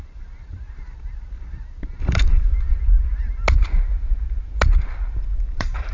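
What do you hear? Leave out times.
A large flock of snow geese calling overhead in a steady mass of honking chatter.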